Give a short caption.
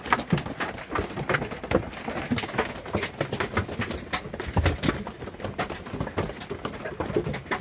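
Hail pelting the roof and walls of a truck camper: a loud, dense, irregular clatter of many hard strikes.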